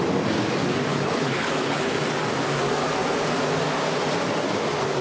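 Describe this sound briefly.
A pack of IMCA Modified dirt-track race cars' V8 engines running hard under racing, a loud, unbroken mix of several engines whose pitches shift as the cars pass.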